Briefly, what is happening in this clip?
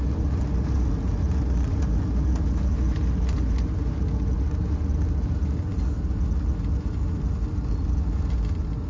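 Inside the cabin of a Boeing 757-200 on its landing rollout: a loud, deep rumble of the engines and the wheels on the runway that slowly eases off as the jet slows down.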